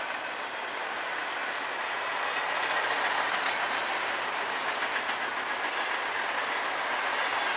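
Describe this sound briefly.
Freight train cars rolling steadily past on the rails.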